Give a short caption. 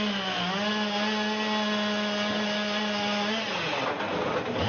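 Log splitter's motor running steadily.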